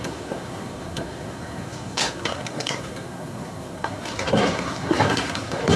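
Scattered clicks and light clatter of hands rummaging through a wooden hi-fi cabinet, handling stereo equipment and CDs while searching for a CD. The clicks are sparse at first and come thicker in the last two seconds.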